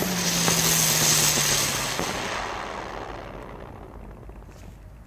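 Ground-spinner firework ('rose') spinning on ice: a loud hiss of sparks with a low steady whir that sinks slightly in pitch and stops about one and a half seconds in, then the hiss fades out as it burns down.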